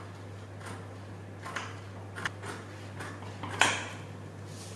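Scissors cutting a canvas sheet in about five separate snips, the loudest near the end, over a steady low hum.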